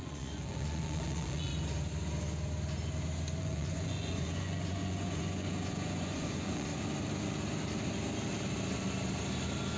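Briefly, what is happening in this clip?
Car engine and road noise heard from inside the cabin while driving in city traffic.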